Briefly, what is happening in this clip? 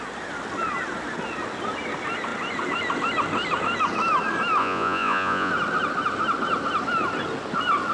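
Shallow stream running over rocks.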